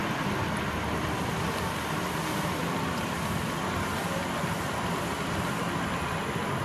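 Steady, even background noise of a busy hall with machinery running, with no single sound standing out and no clear beat from any one engine.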